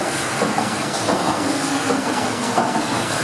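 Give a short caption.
The PS Waverley's triple-expansion paddle steamer engine running.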